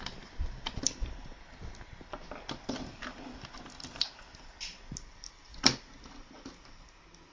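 Irregular clicks, taps and rustles of a plastic HDMI-to-VGA adapter and its cables being handled at a laptop's side port, with the sharpest click about five and a half seconds in.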